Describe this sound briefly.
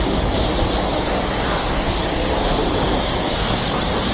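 High-pressure washer lance spraying a steady jet of water onto a motorcycle's wheels and bodywork and the wet concrete beneath, a loud continuous hiss and spatter.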